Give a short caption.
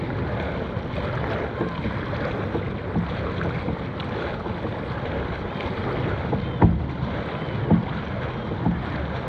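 Dragon boat on the water under paddle: a steady wash of water noise with wind on the microphone and scattered short knocks.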